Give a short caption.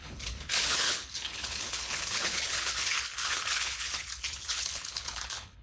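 Protective plastic film being peeled off a new refrigerator.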